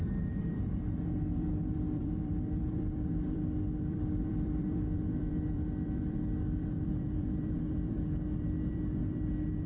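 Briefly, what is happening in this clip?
A jet airliner's turbofan engines heard from inside the cabin over a loud, steady rumble.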